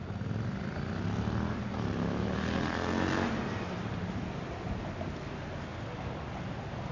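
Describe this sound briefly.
Steady low drone of an excursion boat's engines as it approaches on the canal, over city background noise.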